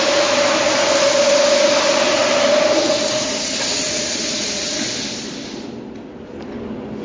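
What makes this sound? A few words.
floor scrubber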